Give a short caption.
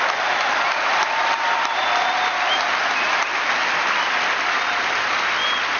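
Large stadium audience applauding steadily.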